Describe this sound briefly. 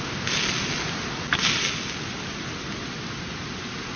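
Steak sizzling on a grill over coals.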